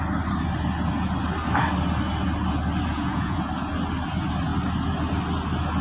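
Car engine running at low speed, heard from inside the cabin as a steady low hum.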